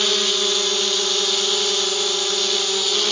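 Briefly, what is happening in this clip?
Mini quadcopter's ZTW Black Widow 2204 2300kv brushless motors spinning HQProp 5045 bullnose props.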